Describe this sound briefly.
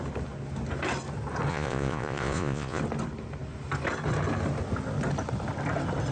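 Kobelco excavator's diesel engine running steadily, with repeated irregular clanks and scraping as its steel bucket works against large rocks.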